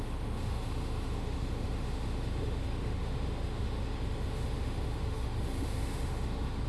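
Scania R450 truck's 13-litre straight-six diesel idling steadily, heard from inside the cab.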